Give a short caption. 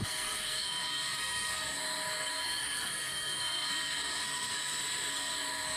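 The electrically driven gyroscope rotor of a vintage turn and slip indicator spinning on 28-volt power: a steady high-pitched whine made of several tones.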